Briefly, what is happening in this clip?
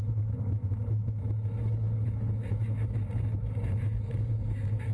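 Loud, steady low rumble of wind and road vibration on a handlebar-mounted GoPro Hero 2 on a moving bicycle.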